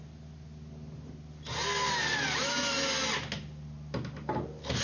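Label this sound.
cordless drill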